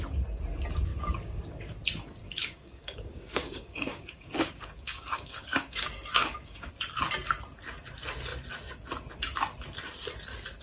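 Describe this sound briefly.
Close-up eating sounds from rice noodles and soup: chewing and wet mouth smacks, heard as many short clicks.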